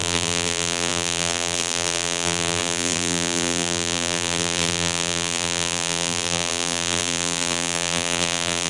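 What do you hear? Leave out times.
Steady rain falling on a wet street, with vehicle engines passing on the road.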